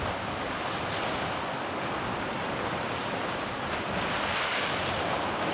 Cape D’Aguilar, Cape D’Aguilar Rd, Shek O, Hong Kong - Cape D’Aguilar
Cape D'Aguilar is a cape on southeastern Hong Kong Island. It is named after Major-General George Charles D'Aguilar. You can listen to the seashores hitting the rocks at the cape.
鶴咀是香港島東南端的一個海角，其命名取自曾任駐港英軍總司令和香港第一任副總督的德己立爵士（Sir George Charles D'Aguilar）。你可以聽到海浪持續拍打岩石的聲音。
#Waves, #Seashores, #Ocean, #Sea, #Water